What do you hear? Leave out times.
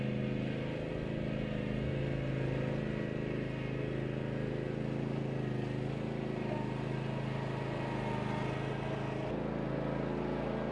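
Cub Cadet Ultima ZT1 zero-turn mower's engine running steadily.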